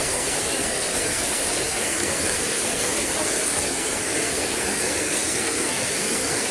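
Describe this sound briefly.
Steady rushing of a waterfall and stream, an even noise that does not change.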